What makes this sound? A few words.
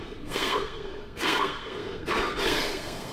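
breathing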